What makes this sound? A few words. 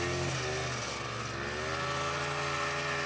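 snowmobile engine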